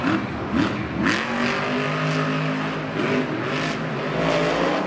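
Monster truck's supercharged V8 engine revving hard, its pitch swinging up and down, then held high for a few seconds as the truck charges a ramp and jumps.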